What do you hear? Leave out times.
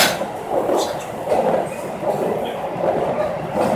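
Passenger train running, heard from inside the carriage: a steady rumble of wheels on the rails.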